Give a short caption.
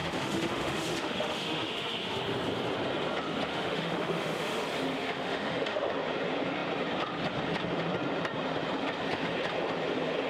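Unrebuilt Bulleid light Pacific steam locomotive 34070 'Manston' working a passenger train, growing louder as it approaches.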